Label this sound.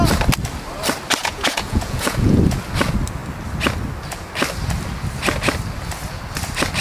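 airsoft gun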